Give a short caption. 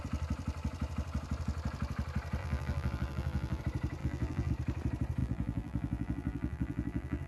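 2015 Honda Grom's single-cylinder four-stroke engine, heard through an aftermarket slip-on muffler. It idles steadily for about half the time.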